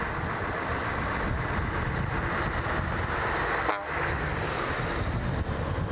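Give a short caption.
Classic Scania and DAF truck tractor units with loud exhaust pipes driving past one after another.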